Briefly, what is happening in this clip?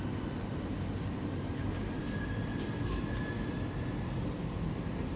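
Steady low rumble of distant traffic.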